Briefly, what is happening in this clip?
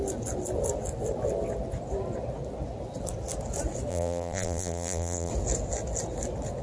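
Domestic rabbit chewing grass and leaves close up.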